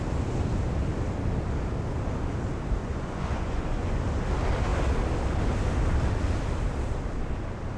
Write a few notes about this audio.
La mer est souvent agité au phare de Ploumanac'h. Les vagues sont assourdissantes. At the Ploumanach lighthouse pretty wild waves crush into the rocks. Getting closer is dangerous. /Oktava mk012 ORTF & SD mixpre & Zoom h4n